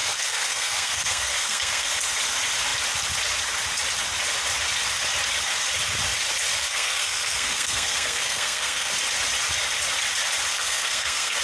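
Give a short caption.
Steady rain falling during a thunderstorm, an even hiss throughout.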